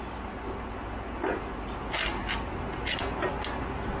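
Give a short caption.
Irregular metal knocks and clunks as a heavy hydraulic lift cylinder is worked out of a forklift mast, knocking against the mast and chain.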